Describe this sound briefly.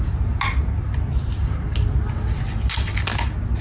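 Hard plastic knife sheaths and a fixed-blade Gerber knife being handled and set down on a padded surface: a few short, sharp plastic clicks and knocks.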